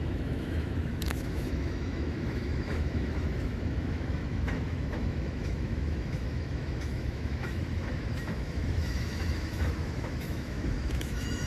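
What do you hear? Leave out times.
Loaded freight-train flatcars rolling slowly past: a steady low rumble of steel wheels on rail.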